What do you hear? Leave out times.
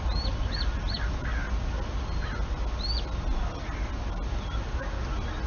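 Crows cawing repeatedly in short bouts, with short high, arched calls mixed in, over a low steady rumble.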